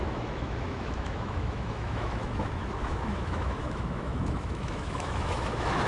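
Sea waves washing against breakwater rocks, with wind on the microphone; the wash swells a little near the end.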